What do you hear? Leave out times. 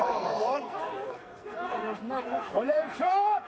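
Several footballers shouting and calling to each other on the pitch during open play, voices overlapping.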